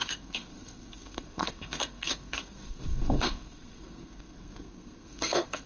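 A deck of tarot cards being shuffled and handled by hand: a string of crisp card snaps and taps, a longer, louder rustle of cards about two and a half seconds in, then a few more snaps near the end.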